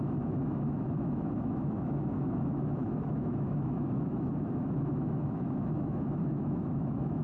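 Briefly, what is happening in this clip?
Steady cabin noise inside a Boeing 737 MAX 8 airliner.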